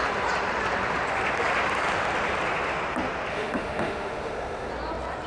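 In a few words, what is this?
table tennis ball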